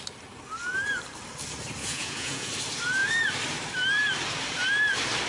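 Baby monkey cooing: four short whistle-like calls that rise and then fall, the later three coming about a second apart, over a soft rustling noise.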